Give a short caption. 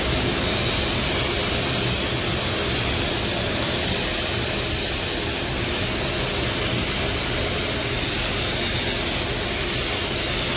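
Steady hiss of compressed air from a blow gun, blowing dust off a car body panel before painting, over the rush of the spray booth's ventilation.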